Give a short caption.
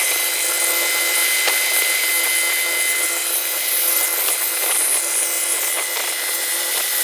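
Diesel engine of a Cat pneumatic-tyre roller compactor running.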